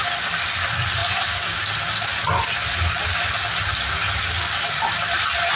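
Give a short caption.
Cauliflower curry sizzling as it fries in a pan, stirred with a spatula that scrapes and clinks against the pan now and then.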